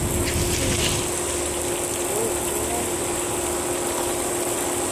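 Steady outdoor background hiss, with a low rumble of wind on the microphone that fades about a second in and a few faint clicks.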